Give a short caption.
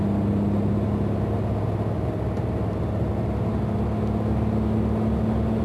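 Euro 4 Mercedes-Benz Intouro bus's diesel engine running under way.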